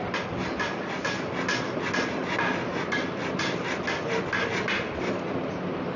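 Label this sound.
handsaw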